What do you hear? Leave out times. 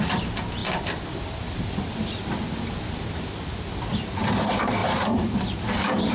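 Locked metal toolbox drawers tugged by hand, rattling and clicking against their locks.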